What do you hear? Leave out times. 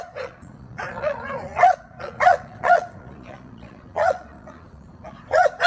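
Several dogs barking at a cat up on a fence.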